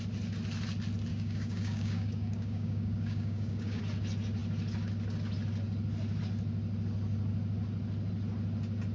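Inside a moving ADP-class diesel railcar: a steady low engine drone, with a higher hiss that comes and goes twice.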